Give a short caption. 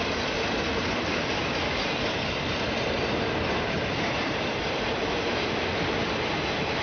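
Enclosed autorack freight cars rolling past on jointed track: a steady, loud noise of steel wheels on rail.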